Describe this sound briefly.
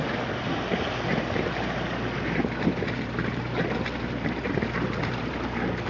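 Wind buffeting a camcorder microphone over open lake water, with swimmers splashing in the lake.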